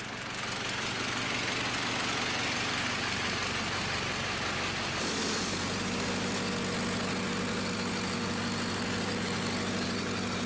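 Freshly rebuilt farm-tractor diesel engine running steadily. About five and a half seconds in, the sound changes abruptly to a steadier, more even engine note.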